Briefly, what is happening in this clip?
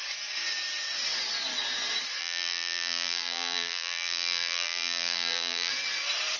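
Angle grinder with a thin cut-off disc cutting slots into leaf-spring steel, its whine wavering under load.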